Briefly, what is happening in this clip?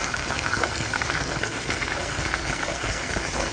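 Coconut milk for a rundown at a rolling boil in a pot, a steady bubbling and frothing.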